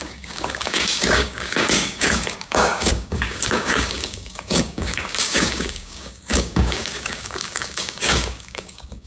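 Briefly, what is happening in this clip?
Hands squeezing and pulling apart a large lump of thick slime, crackling and popping with many sharp clicks as trapped air pockets burst.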